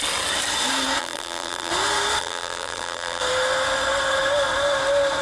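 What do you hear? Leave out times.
Zipline trolley pulley running along the cable under a rider: a steady rolling whir whose pitch climbs as it picks up speed, holds.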